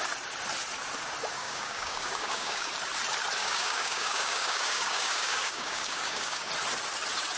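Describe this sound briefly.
Steady wet splashing and rushing water noise from a mass of farmed eels writhing and swarming over a block of feed paste.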